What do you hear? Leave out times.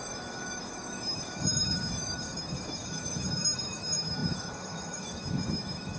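Train running out of sight: a steady high whine over a low, uneven rumble that swells a few times.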